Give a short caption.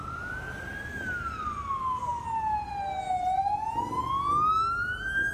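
Ambulance siren wailing.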